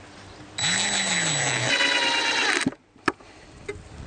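Cordless drill driving a screw through a wooden spoon into a wooden tabletop: the motor runs for about two seconds, its pitch rising and then dropping as the screw goes in, and stops suddenly. A single sharp click follows about half a second later.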